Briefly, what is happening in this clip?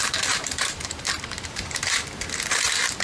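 GAN 356 X 3x3 speed cube turned fast by hand.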